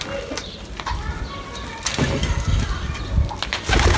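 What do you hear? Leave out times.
Domestic pigeons moving about in a pen: scattered wing flaps and light clicks.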